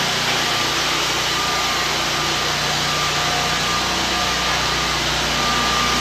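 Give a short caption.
Walk-behind concrete floor grinder and its hose-connected dust extractor running steadily, grinding an old paint-chip coating off a garage floor.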